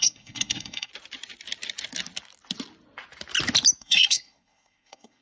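Lovebirds giving quick high chirps at the start and again about three and a half seconds in, with rapid scratchy crackling between as they pick at shredded cardboard. It falls quiet after the second burst of chirps.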